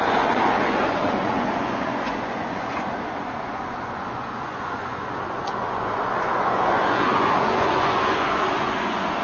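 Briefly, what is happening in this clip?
Passing road traffic.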